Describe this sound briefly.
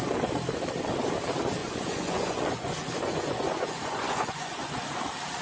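Vehicle engine droning at a steady pitch over continuous road and wind noise, heard from a moving vehicle on the highway.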